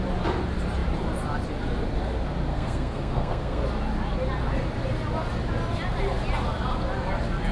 Walking in the market, vendors peddling, Binaural recordings, Sony PCM D100+ Soundman OKM II